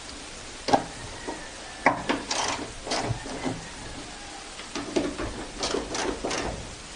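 Socket ratchet clicking in short, irregular runs while the tail light's two mounting bolts are tightened.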